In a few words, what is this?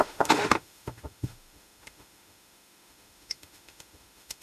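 plastic parts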